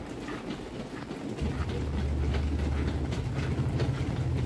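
Footsteps at a steady walking pace in the rain, with a low engine hum coming in about one and a half seconds in.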